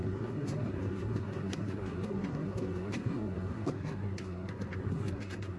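Steady low mechanical hum from a running kitchen appliance, with light clinks of stainless steel cookware over it. A large stainless stockpot is set down on the gas hob with a knock about four seconds in, and then a steel ladle clinks in the pot.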